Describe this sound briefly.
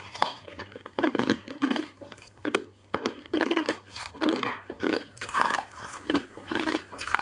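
Hard ice being bitten and chewed: a fast, irregular run of sharp cracks and crunches.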